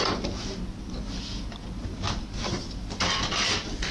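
Computer cables being handled inside a PC case: a grey IDE ribbon cable rustling, with scattered light clicks and a cluster of sharper clicks about three seconds in.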